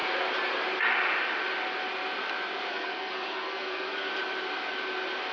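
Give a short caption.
Steady machinery drone inside a steel ship's cargo hold.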